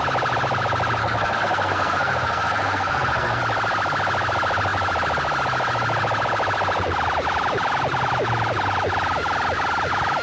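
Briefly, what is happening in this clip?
Stacked DJ sound-box loudspeakers blasting a wavering siren-like tone over a repeating heavy bass line.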